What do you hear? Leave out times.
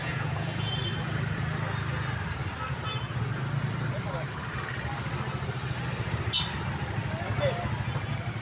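Many motorcycle and scooter engines running at low speed together as a procession rolls slowly past.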